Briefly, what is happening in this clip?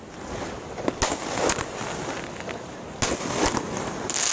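Aerial fireworks going off: a string of sharp bangs from shell bursts with crackling between them.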